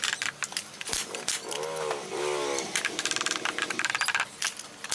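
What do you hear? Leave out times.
Wooden pallet slats being knocked into place with a mallet and handled, a run of irregular wooden knocks and clatters.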